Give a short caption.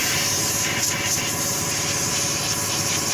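Air compressor running steadily under the hiss of a spray gun spraying chrome onto a steel wheel.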